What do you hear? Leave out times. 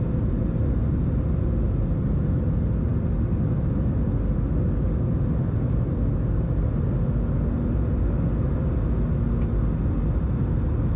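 Steady cabin noise of an Airbus A320 climbing after takeoff: the engines and rushing air are heard through the fuselage as an even low drone, with a faint steady hum in it.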